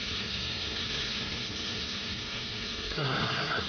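Steady background hiss, then near the end a short, louder breath close to the microphone, lasting under a second.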